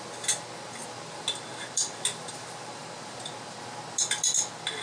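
Metal spatula clinking and scraping against the glass sample tube of a drying pistol as citric acid powder is pushed in: scattered light clinks, with a quick run of them about four seconds in.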